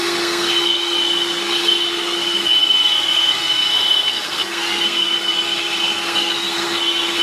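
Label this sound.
CNC router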